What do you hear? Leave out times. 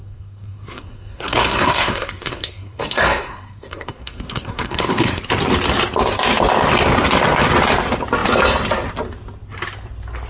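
Plastic bag of frozen cassava chips crinkling and rustling in repeated bursts as it is handled, opened and emptied.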